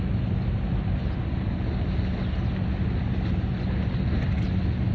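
Wind rumbling on the microphone over choppy harbour water, with a faint steady low hum underneath.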